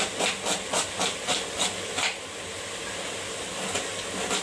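A kitchen knife chopping a red onion on a plastic cutting board, about four quick chops a second for two seconds; the chopping stops, then a few chops come again near the end. Under it is a steady sizzling hiss from chicken cooking in an open pressure cooker.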